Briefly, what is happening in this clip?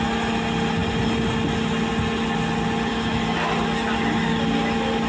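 Diesel engine of a truck-mounted concrete boom pump running steadily at a constant speed.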